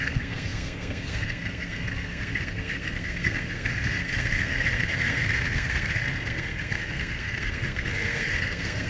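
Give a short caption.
Jet boat running at speed: a steady engine drone mixed with the rush of water and spray around the hull.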